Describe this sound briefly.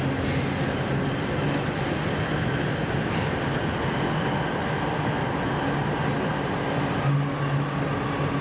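Sendai Subway Tozai Line linear-motor train running through a tunnel, heard from inside the car: a steady rumble with a low hum and a few faint clicks.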